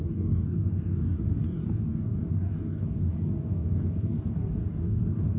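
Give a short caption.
A steady low rumble that cuts in and out abruptly, with a few faint clicks.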